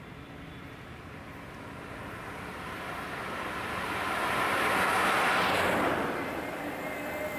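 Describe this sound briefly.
A Toyota car drives past close by.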